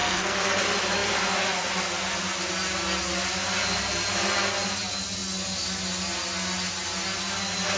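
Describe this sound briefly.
Small quadcopter's four electric motors and propellers buzzing steadily, their pitch wavering up and down as the throttle changes while it lifts off, hovers and settles. A constant high-pitched whine runs underneath.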